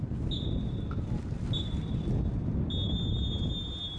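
Referee's whistle blown three times, two shorter blasts and then a long one: the full-time signal ending the football match. Wind buffets the microphone underneath.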